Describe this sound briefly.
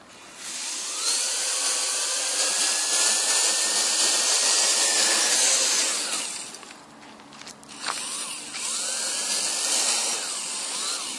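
Homemade Arduino quadcopter's four motors and propellers spinning up with a rising whine and a rush of propeller noise.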